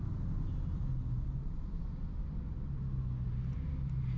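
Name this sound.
car engine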